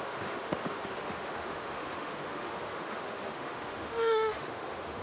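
Steady rush of a shallow river flowing. About four seconds in, one short high-pitched animal call rises above it.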